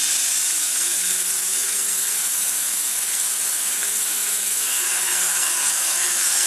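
Belt grinder running, its abrasive belt giving a loud, steady hiss. Near the end a steel guard block is pressed against the belt and ground square, throwing sparks.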